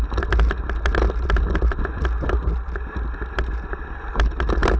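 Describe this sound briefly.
Mountain bike clattering and rattling over a rocky trail, with irregular sharp knocks and jolts. Under it runs a heavy low rumble of wind and vibration on the action camera's microphone.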